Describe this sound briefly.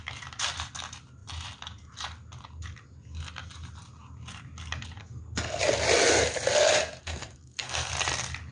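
Small white pebbles clicking and rattling against one another as a hand pushes and spreads them across a flat surface.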